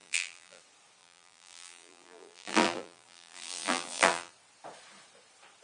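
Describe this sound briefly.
Desk handling sounds: a utility knife trimming paper on a clipboard and desk tools being handled, heard as irregular sharp clicks, taps and short scrapes.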